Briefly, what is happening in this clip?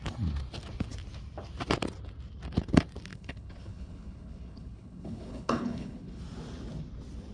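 Handling noise from movers working a pad-wrapped, rope-tied refrigerator.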